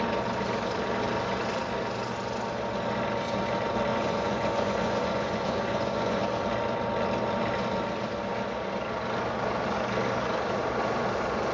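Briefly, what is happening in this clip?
Workshop power tool running steadily.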